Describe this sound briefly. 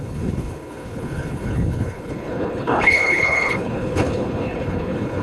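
Train running noise heard from inside a passenger coach, a steady rumble.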